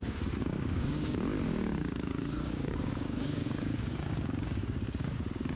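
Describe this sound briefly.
Dirt bike engine running under load on tight trail riding.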